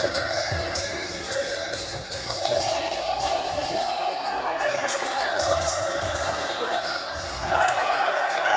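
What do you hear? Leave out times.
A basketball being bounced repeatedly on an indoor court during a game, with voices over it.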